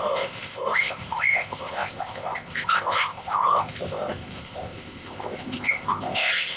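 A crowd of guinea pigs squeaking and chirping, many short calls, some sliding upward in pitch, over quick clicking and rustling as they feed on grass. A louder rustling rush comes near the end.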